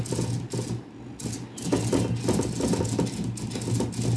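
SG90 micro servos of a hobby robot arm jittering and straining: a steady buzz under irregular, rapid clicking and rattling. The motion is jerky, which the builder puts down to the control program not smoothing the incoming data.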